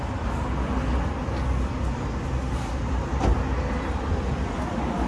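Steady low outdoor rumble, with one short knock a little past halfway.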